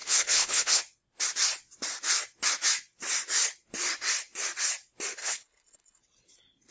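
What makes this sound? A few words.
sandpaper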